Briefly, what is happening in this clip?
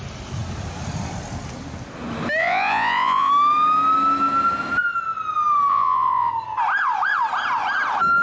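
Fire truck sirens.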